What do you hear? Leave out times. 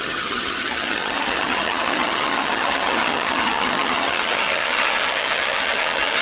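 Water flowing in a forest stream.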